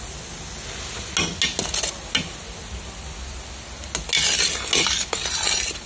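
A metal utensil stirring a pot of boiling milk mixture, clinking against the metal pot: a few sharp clinks about one and a half seconds in, then a quicker run of clinks and scraping about four seconds in.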